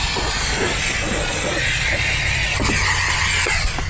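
Bissell SteamShot handheld steam cleaner hissing steadily as it jets steam onto a car door panel.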